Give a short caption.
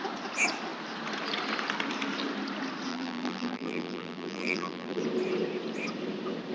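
Lake water lapping and splashing with small drips, and a few short bird calls over it.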